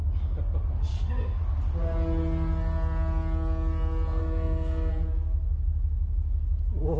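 A ship's horn sounds one long, steady, low blast lasting about three and a half seconds, starting a little over one and a half seconds in. A constant low rumble runs underneath throughout.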